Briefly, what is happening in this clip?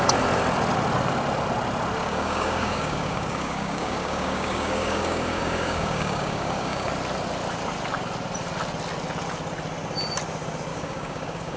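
Motorcycle engine running under way with road and wind noise, its pitch shifting with the throttle.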